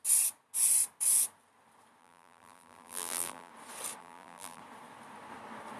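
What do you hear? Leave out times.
Aerosol can of spray primer hissing in short bursts.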